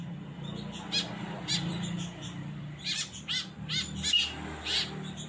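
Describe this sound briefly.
Fledgling white-breasted woodswallows giving short, harsh begging calls over and over while being hand-fed.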